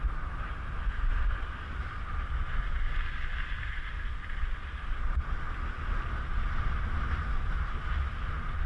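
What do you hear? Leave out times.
Mountain bike rolling fast down a dirt trail: a steady rush of wind on a helmet-mounted GoPro over a jolting low rumble from the tyres and frame on the rough ground, with occasional sharp knocks as the bike hits bumps.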